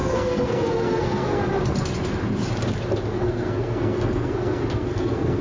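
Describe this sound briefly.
Konstal 13N tram, a Tatra T1-type car, heard from inside the passenger car while running on the rails: a steady low hum and rumble of wheels and motors.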